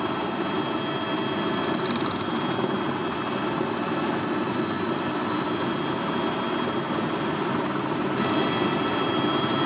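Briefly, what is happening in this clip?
Steady turbine and rotor noise of an Airbus helicopter in cruise, heard from inside the cabin, with faint high whines over it.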